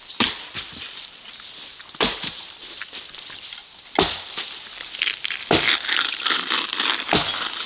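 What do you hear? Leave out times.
Axe chopping dead wood.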